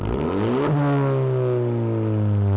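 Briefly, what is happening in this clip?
2021 Honda Civic hatchback Sport's 1.5-litre turbo four-cylinder, heard at the twin tailpipes through a muffler and resonator delete, idling and blipped several times; each rev rises sharply and falls back slowly to idle.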